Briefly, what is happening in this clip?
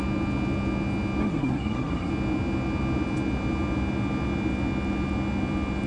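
Boeing 737 MAX 8 cabin noise in flight, heard from inside the cabin at a window seat: the CFM LEAP-1B turbofan engines running steadily, an even low rumble with a steady hum and thin whining tones over it.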